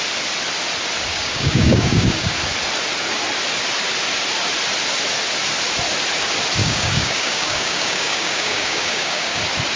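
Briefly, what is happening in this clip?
Heavy monsoon rain pouring steadily onto foliage and wet ground. A few brief low rumbles break in.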